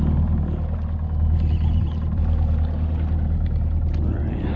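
Small boat's engine idling, a steady low hum, while the boat sits over a wreck.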